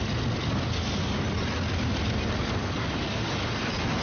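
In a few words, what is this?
freight train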